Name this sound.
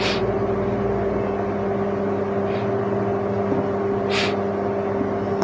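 breathing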